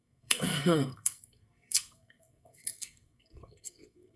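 A person chewing a mouthful of nachos, with a few sharp crunches of tortilla chip. There is a short voiced hum about half a second in.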